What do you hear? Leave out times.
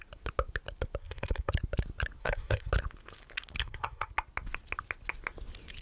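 Close-miked ASMR mouth sounds: wet mouth clicks and smacks with fingers at the lips, right against a condenser microphone.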